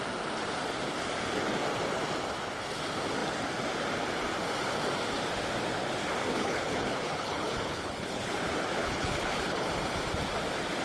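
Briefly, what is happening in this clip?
Small lake waves washing steadily onto a sandy beach, with some wind on the microphone.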